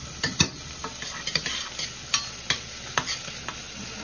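Diced onions sizzling in butter in a stainless steel saucepan, with a steady frying hiss. A utensil stirring them clinks sharply against the pan about a dozen times at irregular intervals.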